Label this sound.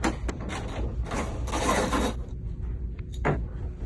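vinyl decal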